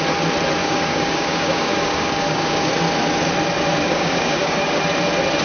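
Steady flight-deck noise in a Boeing 737-400 cockpit on the ground, with the aircraft's systems running: an even rushing hum with a constant mid-pitched tone through it.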